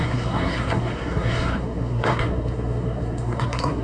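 Metal spoon stirring thin red chile sauce in a plastic bowl: faint liquid swishing with scattered light clicks and one sharper knock about two seconds in.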